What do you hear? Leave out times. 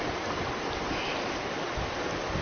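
River water rushing steadily.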